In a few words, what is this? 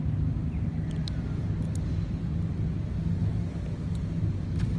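monkey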